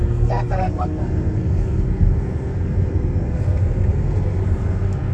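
Steady low rumble of road and engine noise inside a moving minivan's cabin, with a faint steady hum.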